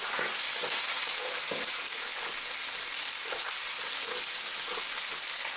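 Soybean sprouts and seafood sizzling in an electric griddle pan as they are tossed with two wooden spatulas: a steady frying hiss with light scattered clicks and scrapes of the spatulas.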